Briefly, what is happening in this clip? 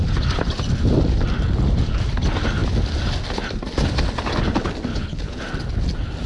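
Mountain bike riding fast down a rough dirt downhill trail, heard through a GoPro on the rider or bike: wind rumbling on the microphone, with a constant run of knocks and rattles as the bike goes over roots and rocks.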